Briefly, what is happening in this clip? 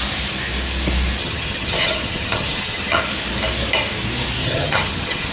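Sliced shallots and garlic sizzling in hot cooking oil in a frying pan.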